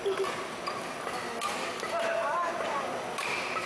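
Badminton hall between rallies: faint background chatter and hall noise, with three sharp isolated clicks a second or two apart and a brief squeak about halfway through.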